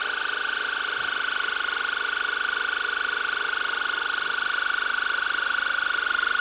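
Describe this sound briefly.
Electric ear irrigator's pump running steadily while its jet of water flushes the ear canal to loosen impacted earwax. The pump gives a high-pitched hum with a fast pulse in it.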